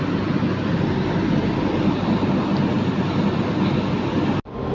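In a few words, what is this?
ambient noise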